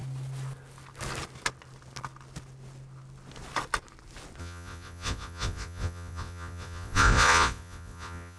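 Small metallic clicks and scrapes of a screwdriver working a hose clamp screw, and of a fuel line being worked off a tractor's fuel tank outlet, with a louder rustling scrape near the end.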